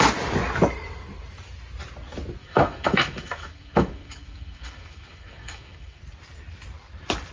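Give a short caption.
Hardwood firewood being split by hand.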